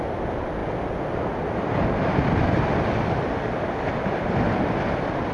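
Typhoon swell breaking and washing in as a steady rush of surf. It swells louder about two seconds in and eases off after about five.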